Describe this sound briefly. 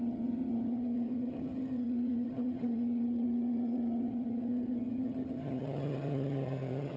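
Peugeot 205 1.3 Rallye Group A four-cylinder engine running hard at high revs, heard from inside the cabin. The engine note holds steady at a high pitch and dips briefly several times before climbing back.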